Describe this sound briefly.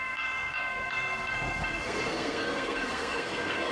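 X'trapolis electric trains.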